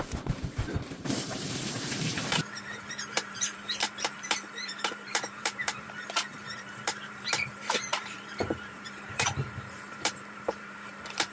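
Hands squeezing and pressing mashed potato filling into aloo chop patties: quiet, irregular sharp clicks and soft pats, over a faint steady hum that comes in about two and a half seconds in.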